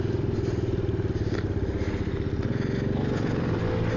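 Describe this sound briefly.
Honda Ruckus scooter's small single-cylinder engine running while riding on gravel.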